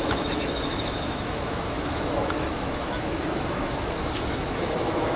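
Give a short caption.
Night insects chirping: steady high-pitched stridulation.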